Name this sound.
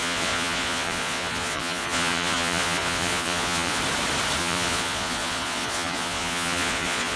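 rain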